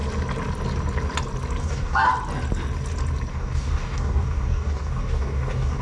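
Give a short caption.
Thick coconut cream being poured into a cooking pot of bamboo shoots, a steady liquid pouring sound.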